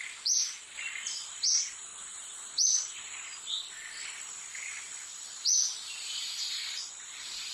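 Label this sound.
bird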